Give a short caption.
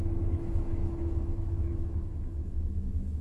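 Steady low rumble of a passenger train carriage running on the rails, heard inside a sleeper compartment.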